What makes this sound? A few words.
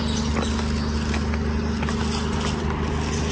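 motor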